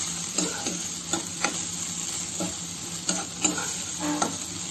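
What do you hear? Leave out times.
Okra coated in ground masala paste sizzling in oil in a kadai while a spatula stirs and scrapes it.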